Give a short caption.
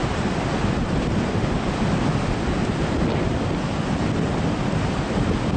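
Storm surf breaking on a sandy beach, with strong wind buffeting the microphone in a steady low rumble.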